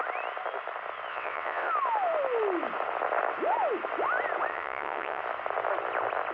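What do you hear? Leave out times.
An old-time radio hissing and crackling with static while being tuned, with whistling squeals sweeping up and down and fragments of voices. All of it comes through a narrow, tinny band.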